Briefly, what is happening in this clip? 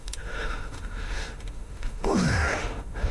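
A climber's heavy, effortful breathing.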